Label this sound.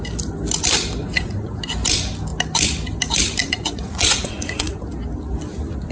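ferro rod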